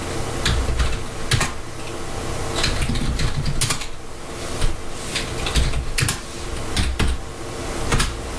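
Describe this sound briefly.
Typing on a computer keyboard: quick runs of keystrokes with short pauses between them, over a faint steady hum.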